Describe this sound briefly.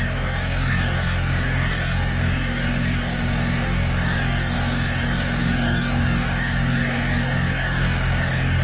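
Compact farm tractor's engine running steadily while its front loader holds a heavy raised load.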